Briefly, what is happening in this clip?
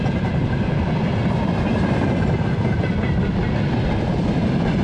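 Freight train of railway tank cars rolling past close by, the wheels clattering rhythmically over the rail joints. A steady rumble is overlaid with a wavering high ringing tone.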